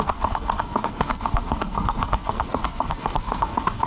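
A ridden horse's hooves striking an asphalt road in a quick, even clip-clop of several beats a second.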